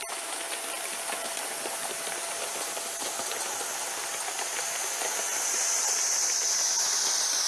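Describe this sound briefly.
Gauge 1 live-steam model locomotives running, with a steady hiss of steam.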